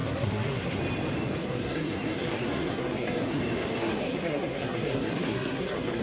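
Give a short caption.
Double-stack intermodal freight cars rolling past: a steady, loud rumble and clatter of steel wheels on the rails.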